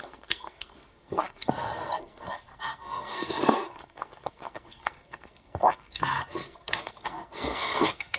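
Slurping and chewing thick, saucy rice noodles close to a clip-on microphone. A long, loud slurp comes a little past three seconds in, with wet mouth smacks and clicks between, and a huffing breath out near the end.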